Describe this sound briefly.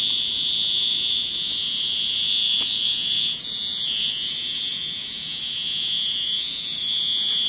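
A chorus of cicadas buzzing: a continuous, shrill drone that eases off briefly a few times.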